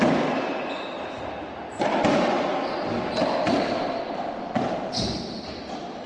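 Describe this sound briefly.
Doubles racquetball rally: the rubber ball smacking off racquets and the court walls at irregular intervals, each hit echoing in the enclosed court, with short high squeaks from shoes on the wooden floor.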